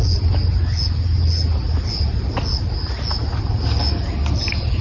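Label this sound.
insect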